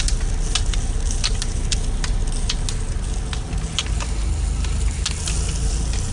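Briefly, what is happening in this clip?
Low steady rumble of a slowly driven car.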